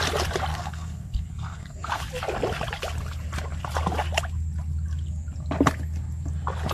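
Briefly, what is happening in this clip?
Muddy water sloshing and splashing in irregular bursts as hands grope through a shallow pool, over a low steady hum.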